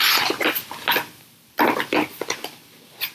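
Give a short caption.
Paper and fabric handling noise: a printed cross-stitch chart and project pieces rustling and crinkling in irregular bursts, with short pauses between them.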